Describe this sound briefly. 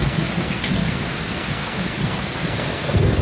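Steady rain with thunder rumbling again and again.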